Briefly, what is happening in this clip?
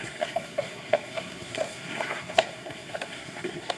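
Water buffalo grazing.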